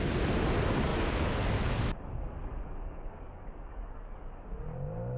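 Ocean surf and wind buffeting the microphone, cutting off abruptly about two seconds in to a duller, steady rumble; near the end a low pitched hum swells and fades.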